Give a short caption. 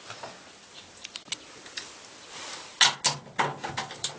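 Ratchet wrench clicking in quick runs as a transport-lock bolt is undone on a washing machine.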